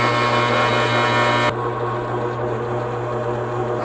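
Benchtop drill press motor running with a steady hum while a twist bit cuts a pilot hole into a hard steel brake pedal. About two seconds in the high cutting noise drops away and the sound turns quieter.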